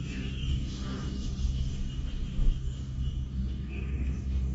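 Birds calling from the riverside woods: a run of quick, high chirps, about five a second, over a steady low hum.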